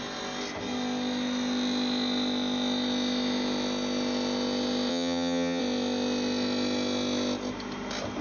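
Surface grinder running, its abrasive wheel grinding across the machine's own crash-damaged table to bring it back flat. A steady hum with a high whine that grows louder about half a second in, then dips and breaks up near the end.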